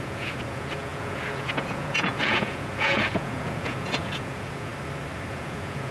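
Short scraping strokes and a few sharp clicks of a pencil and metal ruler working on an MDF board, bunched in the middle, over a steady low hum.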